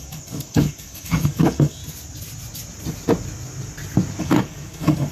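Irregular light knocks and clicks as a paintbrush works finish onto a turned wooden fishing reel and the reel is handled on a tabletop, about eight taps spread unevenly.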